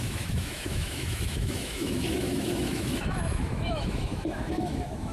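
Outdoor street ambience: a steady low rumble of passing traffic with faint voices in the background.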